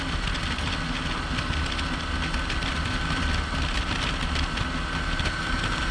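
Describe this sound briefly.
Kawasaki Vulcan 900 V-twin engine running steadily at highway cruising speed, mixed with wind and road noise rushing over the camera.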